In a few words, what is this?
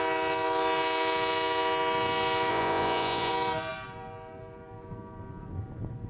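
train horn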